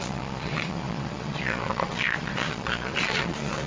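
Pages of a glossy photo book being turned and smoothed down by hand: a series of short paper swishes and rustles with small clicks, most of them in the second half, over a low steady hum.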